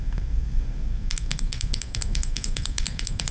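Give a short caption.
A Gazzew Boba U4T tactile mechanical keyboard switch capped with a PBT keycap, pressed again and again by finger.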